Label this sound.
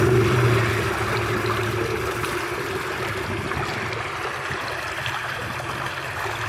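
car engine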